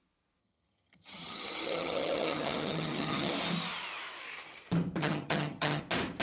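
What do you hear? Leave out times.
Power drill boring nail holes through the planking into a rib.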